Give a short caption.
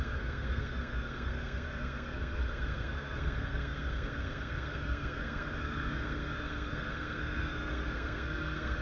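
Honda CBR1000RR sportbike's inline-four engine running on the move, with wind noise on the microphone.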